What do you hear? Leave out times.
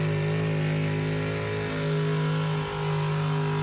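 Pulling vehicle's engine running steadily.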